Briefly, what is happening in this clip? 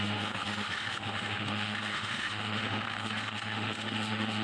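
Motorcycle riding at steady motorway speed in a heavy rainstorm: a steady engine note under loud wind and rain noise on the action camera's microphone, with the pitch shifting slightly a few times.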